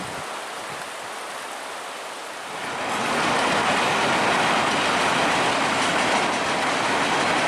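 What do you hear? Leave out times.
Steady hiss of river water.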